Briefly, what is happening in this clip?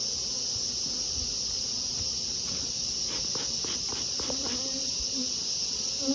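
Steady, high-pitched chorus of insects singing in the surrounding bush, with a few sharp knocks as the wooden hive boxes are handled and honey bees buzzing around the opened hive.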